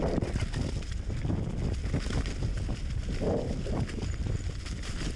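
Mountain bike rolling fast over a leaf-covered dirt trail: a steady noisy rumble of tires on leaves and dirt, with scattered clicks and rattles from the bike.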